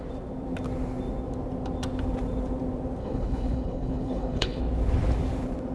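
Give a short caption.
Steady low hum of workshop machinery, with a few faint clicks as the robot's motor mounting bolts are worked with a socket wrench.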